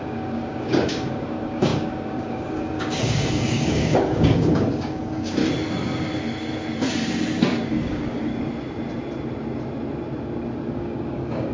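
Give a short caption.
Diesel railcar idling at a station.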